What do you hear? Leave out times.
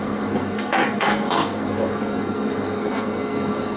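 Inside an electric train's cab.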